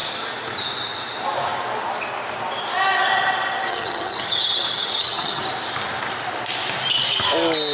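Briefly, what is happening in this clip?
Live basketball game sound in an echoing gym: a ball dribbling on the hardwood court, sneakers squeaking, and players and spectators calling out indistinctly.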